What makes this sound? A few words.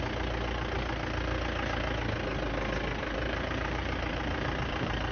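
vehicle engine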